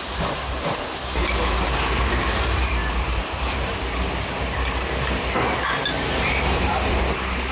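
Chopsticks and a ladle clinking against the metal dome grill and pot of a mookata, over the sizzle of pork grilling on the dome, with a few sharper clinks about five and a half seconds in. A steady low hum runs underneath from about one and a half seconds in.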